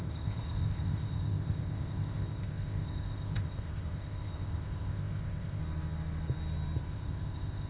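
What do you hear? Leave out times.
Case IH Magnum tractor's diesel engine running steadily under load as it pulls a no-till drill, heard from inside the cab, with scattered small clicks and rattles.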